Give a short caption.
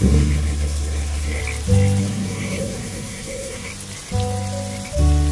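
Rain and frog soundscape.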